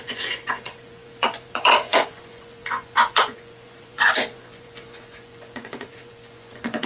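Scattered clicks and short scrapes of Microjig clamps being slid along their bars and tightened against a board in a workbench vise, about seven in all, the sharpest about four and a half seconds in.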